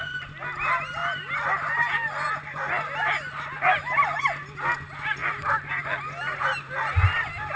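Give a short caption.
A team of sled dogs yelping and barking excitedly in a chorus of many overlapping short, high calls, over the low steady idle of a snowmobile engine.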